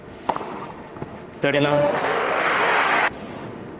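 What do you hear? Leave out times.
Tennis ball struck by racquets in rallies on a grass court, a series of sharp pops.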